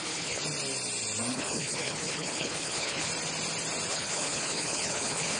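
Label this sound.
car engine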